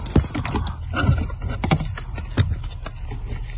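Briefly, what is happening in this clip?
Irregular metallic clicks, clinks and knocks of hand tools and loosened parts while a steering column is unbolted under a car's dashboard.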